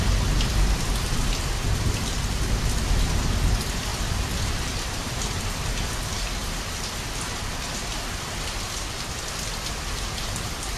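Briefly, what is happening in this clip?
Heavy rain falling steadily, a dense patter of drops.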